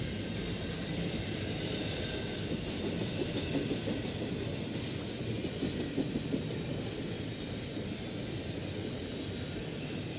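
Intermodal freight train cars rolling past on the rails: a steady rumble of wheels on track, with light clicking as the wheels cross rail joints.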